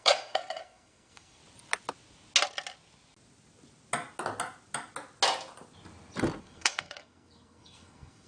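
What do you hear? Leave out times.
Ping pong balls bouncing on hard surfaces and into a plastic cup: a string of sharp, separate ticks.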